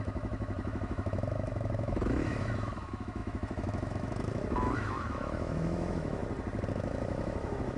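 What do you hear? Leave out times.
Off-road dirt bike engine running at low revs, with the revs rising and falling with the throttle over a rough trail.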